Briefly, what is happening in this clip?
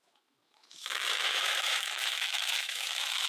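Freshly roasted coffee beans rattling out of a wire-mesh drum roaster onto a woven bamboo winnowing basket, in several dry bursts of rattling with short pauses between.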